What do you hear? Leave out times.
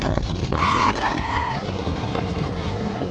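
Wind rushing over the microphone and the rattling rumble of a roller coaster train running fast on wooden track.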